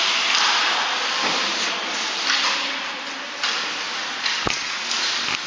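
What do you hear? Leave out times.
Youth ice hockey play: a steady hiss of skates scraping the ice, broken by several sharp clacks of sticks and puck.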